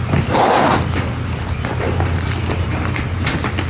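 Handling noise on a plywood workbench: one short rasping scrape about half a second in, then scattered light clicks and taps.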